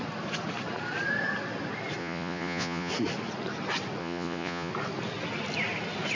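Outdoor forest-floor ambience with scattered sharp clicks of dry leaf litter and twigs, and two thin, held animal calls, one about a second in and a higher one about two seconds in.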